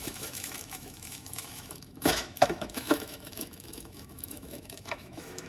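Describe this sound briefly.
Foil lids and plastic seasoning sachets of instant cup noodles being peeled, torn open and handled, with dense crinkling and a few sharp tears.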